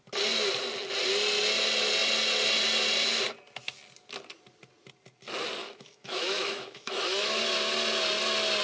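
Electric drill with a quarter-inch brad point bit boring into a Brazilian rosewood guitar bridge. It runs steadily for about three seconds and stops. Two short bursts follow, then a longer steady run from about seven seconds in.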